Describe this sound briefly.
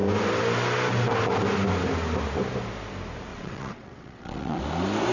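BMW M135i's turbocharged 2.0-litre four-cylinder revved repeatedly while stationary, the engine note rising and falling with each blip.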